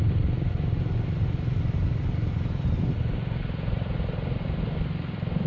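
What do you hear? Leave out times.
Jeep Renegade's engine running as the SUV crawls up a dirt slope, a steady low rumble.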